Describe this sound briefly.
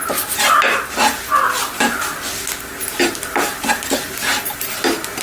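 Wooden spoon stirring and scraping a thick spice masala with curry leaves around a granite-coated frying pan as the spices roast.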